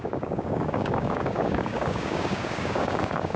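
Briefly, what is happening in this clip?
Shallow surf washing and foaming around a kayak, with wind blowing on the microphone and a few short sharp knocks or splashes.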